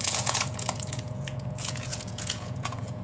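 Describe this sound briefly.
Cellophane wrapper on a cassette tape case being torn and crinkled off, with irregular crackles and clicks of the plastic case being handled and opened.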